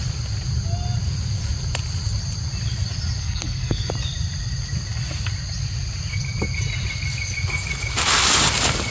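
Insects droning steadily at a high pitch over a low rumble, with a few short bird chirps and a brief loud rustle about eight and a half seconds in.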